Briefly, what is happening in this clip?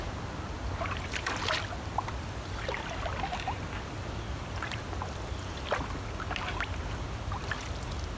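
Canoe being paddled through still floodwater.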